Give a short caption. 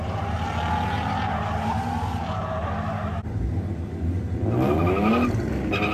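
Drift car engine revving hard, its pitch sweeping up and down with the throttle, with tyres squealing as the car slides.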